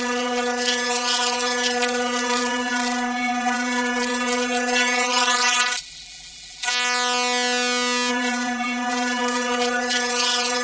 Sound effects > Objects / House appliances
Christmas Tree LED Electromagnetic Field Recording #004
Electromagnetic field recording of a Christmas Tree LED (Light Emitting Diode). The pickup coil is placed on top of the LED and it's capturing part of the sequence where LEDs are gradually changing intensity and color. Electromagnetic Field Capture: Electrovision Telephone Pickup Coil AR71814 Audio Recorder: Zoom H1essential